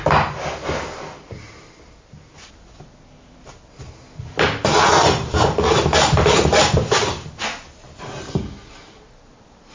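Clifton bench plane cutting shavings off an oak board: a sharp stroke at the start that trails off, then one long stroke of about three seconds around the middle, and a short one a little later.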